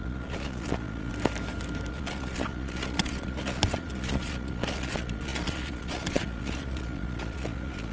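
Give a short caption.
A folded paper cootie catcher being worked open and shut by hand.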